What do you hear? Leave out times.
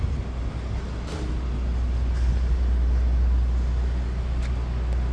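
Outdoor street ambience: a steady low rumble that swells and eases.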